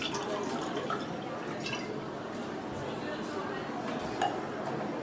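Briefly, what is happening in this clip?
A drink being poured from a bottle into a glass, dripping and trickling, with a few short clinks.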